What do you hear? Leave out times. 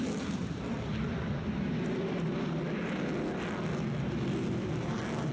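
Jet engine noise from a J-10 fighter in flight.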